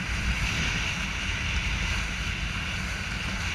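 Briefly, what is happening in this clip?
Wind rumbling on the microphone of a camera riding with a kiteboarder, over a steady hiss of water rushing under the board as it planes across shallow sea.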